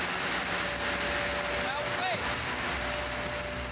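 Steady engine-room noise of a crab fishing boat: the diesel engine running with a low hum, a broad rushing noise and a thin steady whine, joined by a few short rising-and-falling tones about halfway through.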